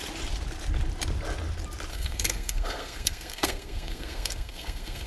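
Mountain bike riding along a dirt forest singletrack: a steady low rumble from the rolling bike, with scattered sharp clicks and rattles from the bike as it goes over bumps.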